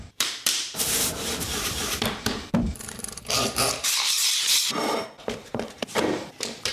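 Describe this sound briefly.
A quick run of pastry-making sounds: cold butter scraped over a metal grater into flour, hands working dough in a bowl, and a knife cutting into a raw pie crust, with many short taps and scrapes.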